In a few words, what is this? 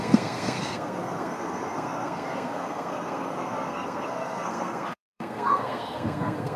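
ambient noise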